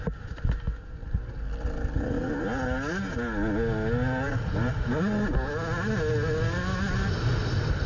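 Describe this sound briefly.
125 cc pit bike engine under way on a dirt track, its pitch climbing and dropping in repeated surges as the rider opens and closes the throttle and shifts gears. Wind rushing over the microphone runs under the engine.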